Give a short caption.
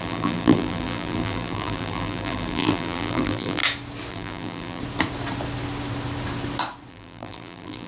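Scattered small clicks and taps of a jeweller's screwdriver working the base plate screws of a Kodak Retina Reflex IV's metal body, with a faint steady hum underneath.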